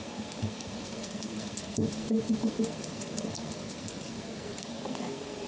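Small clicks and light taps of a hex screwdriver and steel set screw against a 3D-printed plastic pulley while the screw is fitted, with a quick run of four or five knocks about two seconds in.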